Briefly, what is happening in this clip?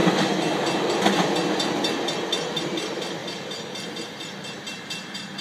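GO Transit bilevel passenger coaches rolling past close by, their wheels clacking at regular intervals over the rails.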